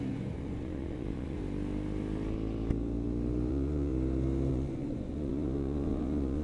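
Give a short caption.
Motorcycle engine running under way, its note rising and falling several times as the revs change.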